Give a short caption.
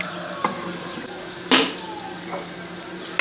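Aluminium lid being put on a large aluminium cooking pot.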